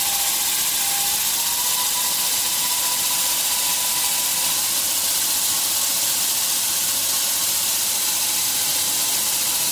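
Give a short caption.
NS ML-100 tube sanding and polishing machine running, its abrasive belts grinding on a 55 mm tube fed through the planetary head: a steady high hiss with a faint steady whine.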